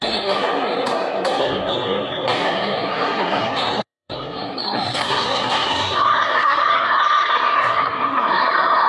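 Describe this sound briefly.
Badminton rally in a large, echoing hall: sharp racket-on-shuttlecock hits and footfalls on the wooden court, with voices in the background.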